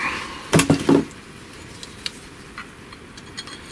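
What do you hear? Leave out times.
Aluminium two-stroke scooter pistons and their rings being handled in a polystyrene packing tray.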